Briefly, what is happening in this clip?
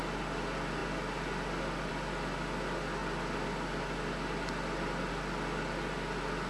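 Steady mechanical hum: a low drone with even hiss over it, unchanging throughout, with no distinct knocks or other events.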